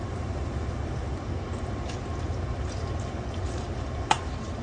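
Steady low rumbling background noise, with one short click a little over three and a half seconds in.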